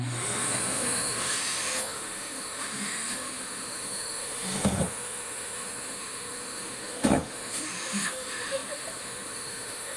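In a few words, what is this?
vacuum cleaner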